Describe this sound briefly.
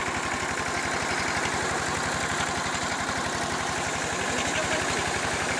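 A small tractor's engine runs steadily, driving a PTO centrifugal water pump, with water gushing in a strong jet from the pump's outlet pipe.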